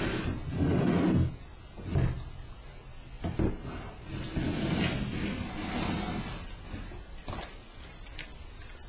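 A clear acrylic 3D-printer frame with steel rods is handled and shifted on a wooden table. There is scraping at first, then a sharp knock about one and a half seconds in and another just over a second later, followed by small clicks and rustling.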